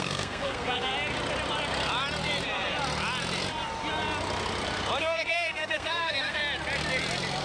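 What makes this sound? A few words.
tractor engine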